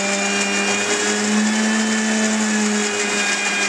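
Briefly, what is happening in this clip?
Electric mixer grinder (mixie) grinding fresh henna leaves with aloe vera gel into a paste: a click.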